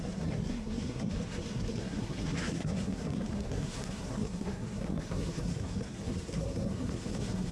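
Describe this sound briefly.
Lectric XPeak fat-tyre electric bike ridden along a muddy dirt trail: steady tyre and drivetrain rumble with scattered knocks from bumps, and wind on the microphone.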